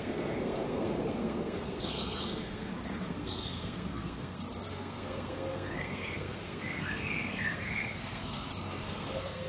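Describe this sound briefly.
Small garden birds calling.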